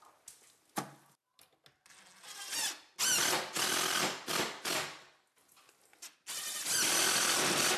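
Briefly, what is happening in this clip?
Cordless drill-driver running in several separate bursts.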